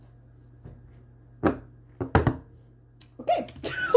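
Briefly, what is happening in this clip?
Several sharp knocks.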